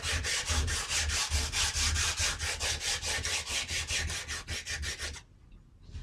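Coarse sandpaper on a hand sanding block scrubbing back and forth across a new wooden rifle stock, fast and even at about six strokes a second, stopping abruptly about five seconds in. It is rough stock removal, taking the wood down to the size of the butt plate.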